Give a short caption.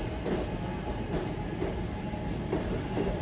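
A SEPTA electric train moving through a station, with its wheels clicking and knocking over a rumble.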